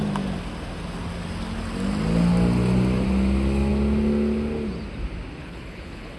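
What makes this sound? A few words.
crossing bell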